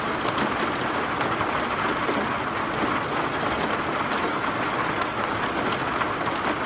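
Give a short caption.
Steady rain falling.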